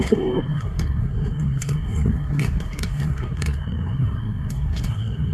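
Kittens chewing food, with scattered small clicks and a sharp knock at the very start, under a faint steady high whine.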